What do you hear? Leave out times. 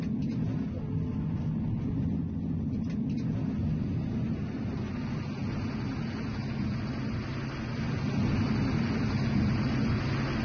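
Terberg Zagro road-rail shunting vehicle running steadily as it travels along the track.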